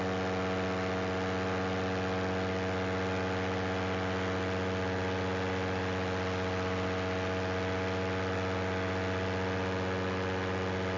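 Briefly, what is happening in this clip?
Small aircraft's engine and propeller running steadily at cruise power, heard on board with wind rush.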